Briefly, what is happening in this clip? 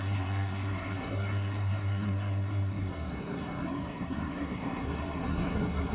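Irish Rail diesel multiple-unit railcars running at a station.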